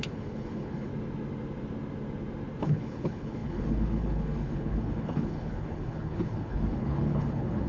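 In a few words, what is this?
car engine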